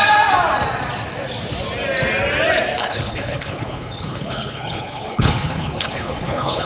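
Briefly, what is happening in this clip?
A volleyball rally on an indoor hardwood court. Sharp ball contacts ring out in the large hall, a few times across the stretch, with short high squeaks from shoes on the floor.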